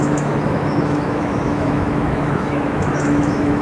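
Class 66 diesel freight locomotive approaching, its engine giving a low steady drone over a rumble. Birds chirp briefly near the start and again about three seconds in.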